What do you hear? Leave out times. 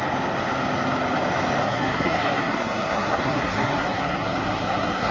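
Semi truck's diesel engine running steadily as the tractor-trailer pulls slowly away.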